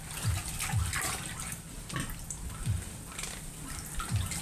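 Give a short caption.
Water being swished and stirred by hand in a plastic bucket, with irregular sloshes, as disinfectant powder is mixed into it.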